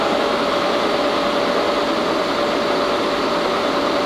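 1952 Bullard Cutmaster vertical turret lathe running under power: a steady mechanical hum with one steady whining tone through it, unchanged throughout.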